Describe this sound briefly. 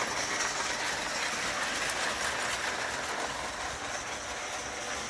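Bing gauge 1 live steam locomotive and its tinplate carriages running under steam along tinplate track: a steady rolling sound of the wheels on the rails, with a faint high whine that comes and goes.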